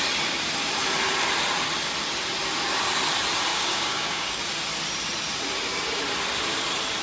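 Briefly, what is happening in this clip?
Steady hissing background noise of a factory workshop.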